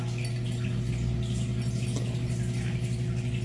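A steady low hum with faint dripping and small ticks.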